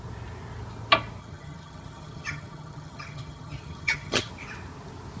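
A few sharp metal clicks from new brake pads being fitted into the front brake caliper carrier of a Volkswagen Transporter, with fainter short squeaks and scrapes between them.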